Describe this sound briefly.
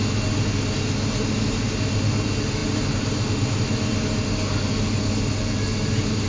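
Steady low machine hum of commercial kitchen equipment.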